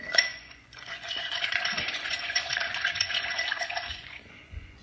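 Ice cubes clinking and rattling in a drinking glass as it is tipped up to drink and lowered. A single sharp clink comes about half a second in, then a dense run of small clinks lasts about three seconds.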